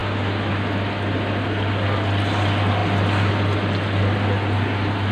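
Steady low hum and water rush of aquarium pumps and filters running in a row of fish tanks.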